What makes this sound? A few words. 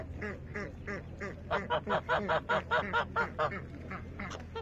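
waterfowl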